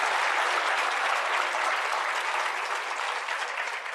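Audience applause, a steady clapping that slowly dies away toward the end.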